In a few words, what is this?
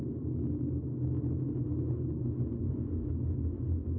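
sound effect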